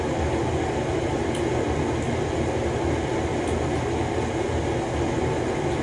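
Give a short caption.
Steady low hum and hiss of background noise, even throughout with no distinct events.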